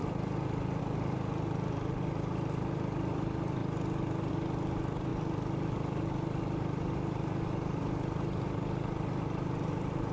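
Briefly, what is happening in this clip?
Trailmaster Hurricane 200X mini bike's single-cylinder four-stroke engine running at a steady speed while being ridden, its pitch holding level with no revving.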